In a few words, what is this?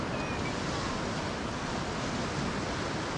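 river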